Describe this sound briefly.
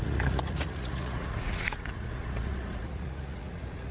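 Škoda car's engine running, swelling louder in several bursts as the car rolls over objects on asphalt. A few sharp cracks and crunches come between, from things being crushed under the tyres.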